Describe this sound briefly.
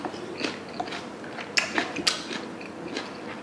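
Close-miked eating sounds: wet chewing of a mouthful of hot sundae gukbap, with a few louder puffs of breath through the lips as the scalding food is blown on.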